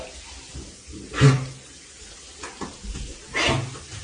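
Water running from a shower head onto a tiled shower floor, a steady splashing hiss. Two short, louder sounds stand out, about one and a half seconds in and near four seconds in.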